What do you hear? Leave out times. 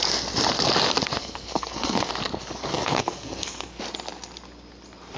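Footsteps crunching through leaf litter and dry sticks.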